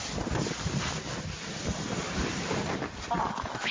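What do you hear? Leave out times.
Close-up handling noise at a phone's microphone: hands crunching snow and rubbing jacket fabric.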